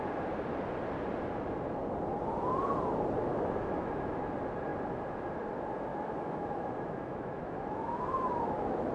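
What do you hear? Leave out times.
Steady rushing wind-like noise.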